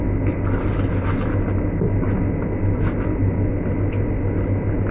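Handling of a meal's paper food wrapper and plastic cups: a brief paper rustle and small clicks, with one sharp knock about two seconds in, over a steady low hum.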